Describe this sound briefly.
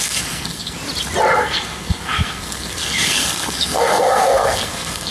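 Kitten meowing: about six short meows spread out.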